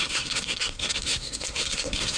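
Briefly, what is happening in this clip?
A parcel's paper and plastic packaging being opened by hand.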